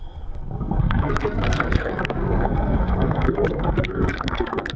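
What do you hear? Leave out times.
Scuba regulator exhaust bubbles gurgling and rushing, heard underwater.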